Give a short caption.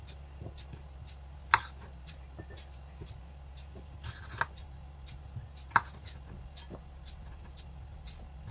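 Small knife cutting candied cherries in half on a wooden cutting board.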